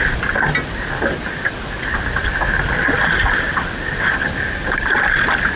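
Spinning reel being cranked intermittently while playing a hooked redfish, its gears whining in short spells with small clicks, the line under load from the bent rod.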